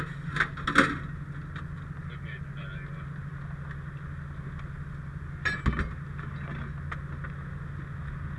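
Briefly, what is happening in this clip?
Fire engine's diesel idling steadily as a low hum heard inside the crew cab, with scattered sharp clicks and knocks from a firefighter handling the seat-mounted breathing apparatus and gear.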